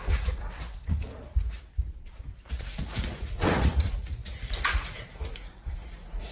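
A dog's paws and claws tapping and scrabbling on a hard floor as it moves about, with irregular low thumps of footsteps and two louder knocks past the middle.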